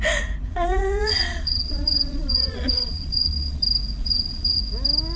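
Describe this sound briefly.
Domestic cat giving a series of about five long, drawn-out meows that rise and fall in pitch, protesting at having its face touched.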